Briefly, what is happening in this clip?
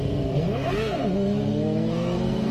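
Sport motorcycle engines running and revving, the pitch rising and falling with throttle and gear changes.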